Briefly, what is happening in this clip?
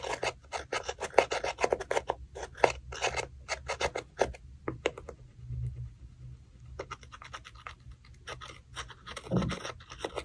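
Thin metal tool scraping and crumbling pressed eyeshadow powder in its pans: rapid gritty scratching strokes in bursts, with short pauses between them.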